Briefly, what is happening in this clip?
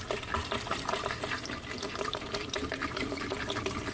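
Liquid glugging and gurgling as it is poured through a plastic funnel into a chainsaw's tank.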